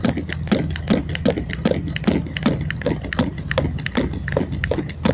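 Homemade magnetic ringbom Stirling engine worked by hand, its flywheel spinning and its mechanism clicking rapidly and unevenly, about six clicks a second. The loose tolerances of the flimsy build let it be driven by hand, but it will not run on its own.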